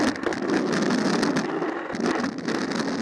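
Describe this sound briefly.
Skateboard wheels rolling over asphalt, picked up by a camera strapped under the deck: a loud, steady rolling noise with rattles and sharp clicks.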